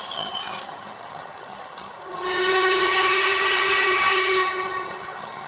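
Steam locomotive whistle sounding one long blast of about two and a half seconds, a steady tone with a hiss of steam through it, starting a little under halfway in.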